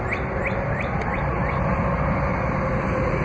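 Steady outdoor background hum, with a few short high chirps in the first second and a half.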